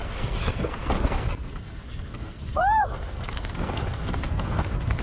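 Mountain bike riding over a rough dirt trail: heavy wind buffeting on the camera microphone, with the rattle and knocks of the bike over the ground. A short pitched sound that rises and falls comes just past halfway.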